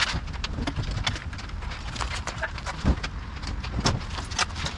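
Scattered light ticks and taps at irregular intervals over a low steady rumble, with a slightly louder tap near the end.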